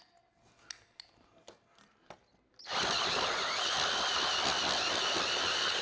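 Milwaukee Hole Dozer hole saw on a drill cutting through a truck's sheet-metal body panel. After a few light handling clicks, the saw bites in about two and a half seconds in and runs steadily with a loud, high, wavering screech, then stops abruptly near the end.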